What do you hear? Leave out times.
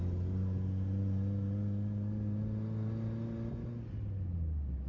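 Old open-top jeep's engine pulling away and accelerating through the gears.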